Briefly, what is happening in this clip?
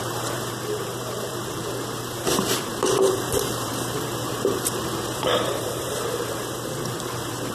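Steady low electrical hum.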